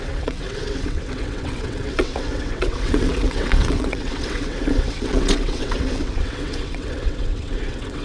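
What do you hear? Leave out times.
GT Aggressor Pro mountain bike riding a dirt trail: a steady low rumble of tyres rolling, with scattered sharp rattles and clicks from the bike over bumps.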